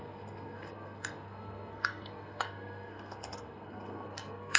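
Small plastic clicks and taps as an RJ45 plug on an FTP Cat 6 network cable is handled and pushed into the port of a small plastic network switch, a few scattered clicks with a sharper one near the end.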